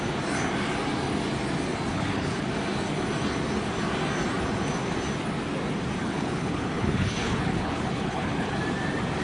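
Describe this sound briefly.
Jet airliner engines running steadily with a constant low hum.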